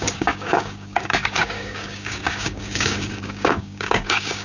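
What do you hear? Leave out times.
Handheld corner rounder punch clicking shut on the corners of a sheet of patterned craft paper, a series of short sharp snaps spread through the stretch, with paper rustling as the sheet is handled and turned.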